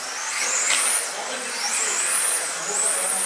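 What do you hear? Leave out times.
Radio-controlled electric touring cars with 17.5-turn brushless motors running laps. Their high-pitched motor and drivetrain whine rises and falls in pitch as they accelerate and brake.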